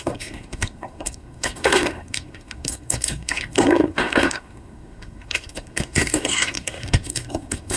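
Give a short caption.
Utility-knife blade cutting and scraping into a hard bar of soap, crisp crunching as chips and flakes break off, in repeated strokes with short pauses between.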